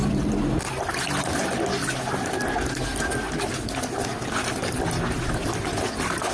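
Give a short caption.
Soaked rayon fabric being squeezed and kneaded by gloved hands in a basin of mordant solution: faint wet squelching with small irregular splashes and drips.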